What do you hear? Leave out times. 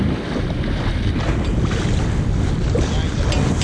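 Wind buffeting the microphone over the steady rush and splash of water along the hull of a sailing yacht under way.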